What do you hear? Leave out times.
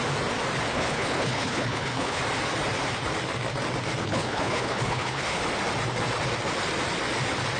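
A long string of firecrackers going off in an unbroken rapid crackle, loud and dense, with no pauses.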